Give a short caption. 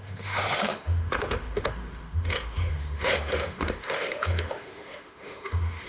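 Someone typing on a computer keyboard: irregular, quick keystroke clicks with short pauses between bursts. A low hum comes and goes underneath.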